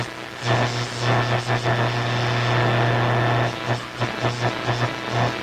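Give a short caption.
A loud low hum that keeps cutting in and out many times, with a rushing hiss over it.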